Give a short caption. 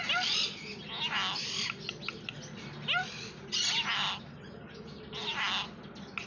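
Blue Indian ring-necked parakeet calling in about five short bursts, with a few sharp clicks in between.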